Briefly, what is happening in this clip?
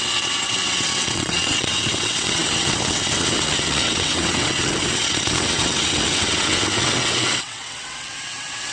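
Angle grinder with a cutting disc cutting into the steel shell of a hermetic refrigerator compressor, a steady grinding noise.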